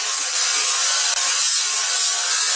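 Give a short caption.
Small angle grinder with a coarse 24-grit sanding disc on a rubber backing pad, running under load as it grinds down hardened two-component body adhesive on a sheet-metal panel.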